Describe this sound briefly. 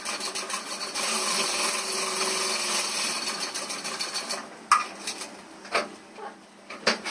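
Industrial flatbed lockstitch sewing machine stitching denim.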